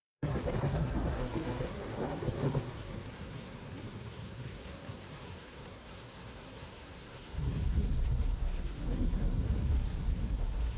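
Thunderstorm: steady rain and rolling thunder that come in suddenly after a second of silence, with a heavier, deep rumble of thunder starting about seven seconds in.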